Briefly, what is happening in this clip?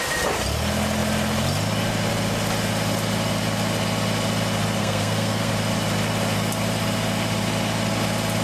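Heavy rain falling steadily.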